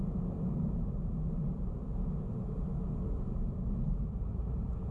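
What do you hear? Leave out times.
Car driving at a steady speed on an open road: steady low rumble of engine and tyres heard from inside the cabin.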